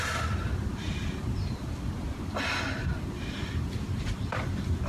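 A woman's heavy breathing from exertion: several short, hard exhales about a second apart, with a brief click about four and a half seconds in.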